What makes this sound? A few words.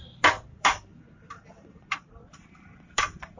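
leaf spring shackle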